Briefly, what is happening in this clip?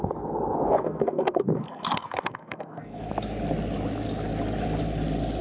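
Underwater, a boat's motor hums steadily, carried through the water as a low drone of several even tones.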